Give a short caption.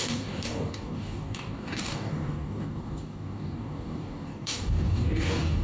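Handheld hair crimper clamped onto and released from sections of hair: sharp, irregular clicks of the plates and handles, about seven in all, with rustling of hair and handling noise between.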